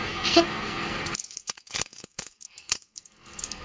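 A toddler's plastic hand-clapper toy clacking in a quick, irregular run of sharp clicks, starting about one and a half seconds in, after a stretch of steady rushing noise.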